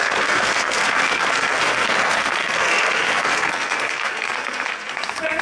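Audience applauding, many hands clapping in a dense, steady patter that thins slightly near the end.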